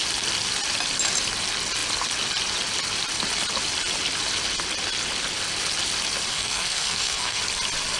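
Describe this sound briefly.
Bacon sizzling steadily in a frying pan on a camping gas stove.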